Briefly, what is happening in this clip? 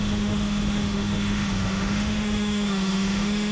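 Electric motors and propellers of a remote-controlled camera drone, heard from the camera it carries: a steady buzzing whine whose pitch wavers and shifts several times as it manoeuvres.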